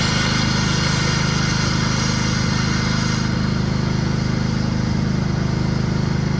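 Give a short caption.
Compressed air blasting flush solvent back through a bulldozer's air-conditioning lines.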